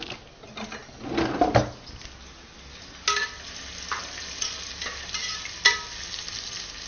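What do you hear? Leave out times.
Sliced onions sizzling in hot oil in a pressure cooker as they fry until soft, stirred with a metal slotted spoon that scrapes the pan.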